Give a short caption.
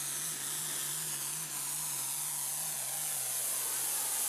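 A Ford hot farm pulling tractor's diesel engine running at full throttle while pulling a weight-transfer sled, with a high whine above the engine note.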